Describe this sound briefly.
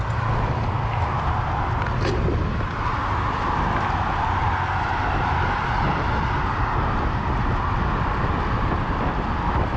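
Steady wind rush on the microphone of a bicycle-riding action camera moving at about 15–18 mph, mixed with the continuous noise of car traffic on the adjacent highway.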